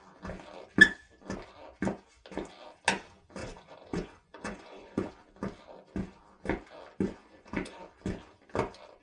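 Footsteps walking at a steady pace, about two steps a second, each a short thud. One sharper, louder step comes about half a second in.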